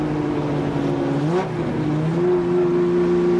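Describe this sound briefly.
Cockpit sound of a 1963 Jaguar E-type's straight-six racing engine under hard throttle.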